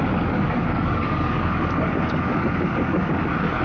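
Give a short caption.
Small tracked crawler carrier's engine running steadily while it drives, its tracks clattering continuously, with a faint steady whine above.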